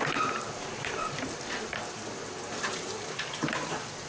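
A spoon stirring a thick beef stew in a cast-iron Dutch oven: wet stirring, with a few sharp knocks of the spoon against the pot.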